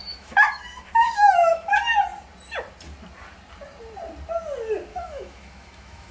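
A dog whining and whimpering, shut inside away from its owners: a run of high, wavering cries starting about half a second in, the first the loudest, then a quieter series of falling whines a few seconds later.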